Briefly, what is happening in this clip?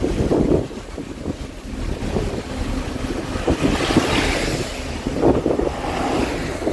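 Wind buffeting the microphone from inside a moving vehicle, over the steady rumble of the vehicle and its tyres on a wet road, with irregular low thumps throughout.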